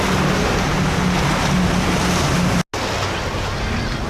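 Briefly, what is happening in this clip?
Powerboat engines droning over rushing water and wind on the microphone. First a boat with several outboard motors runs at speed through surf.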